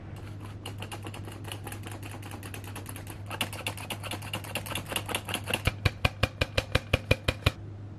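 Stainless steel hand-operated flour sifter clicking rapidly as flour and baking powder are sifted through it, about five clicks a second, louder in the last two seconds and stopping suddenly near the end.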